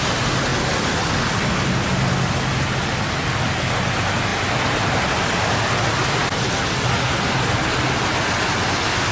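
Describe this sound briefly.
Traffic driving through a flooded street.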